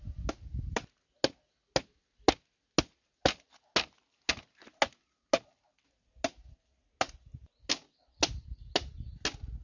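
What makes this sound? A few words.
bamboo knocking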